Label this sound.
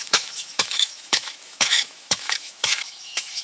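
birds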